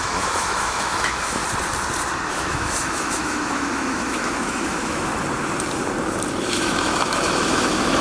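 A car's engine and tyres on a wet, slushy road, a steady noise that grows louder toward the end as the car approaches and slows to pull over.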